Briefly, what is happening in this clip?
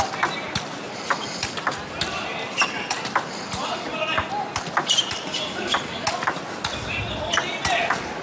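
A long table tennis rally.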